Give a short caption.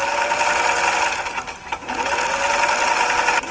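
Electric sewing machine stitching in several short runs.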